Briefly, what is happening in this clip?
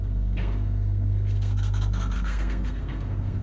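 Old ZREMB passenger lift car travelling in its shaft: a steady low electric hum from the lift drive, with a few faint clicks and knocks.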